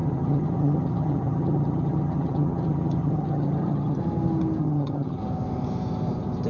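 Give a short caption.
Inside the carriage of a Class 158 diesel multiple unit, the underfloor diesel engine runs with a steady drone over the rumble of the train in motion.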